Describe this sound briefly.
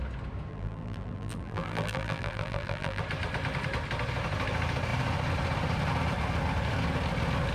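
6.5 HP single-cylinder petrol engine driving an FFC-15 grain mill.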